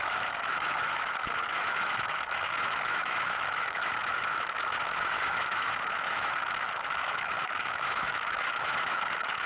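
ATV riding at a steady pace along a dirt road: its engine running evenly, mixed with wind noise, as picked up by a camera mounted on the machine.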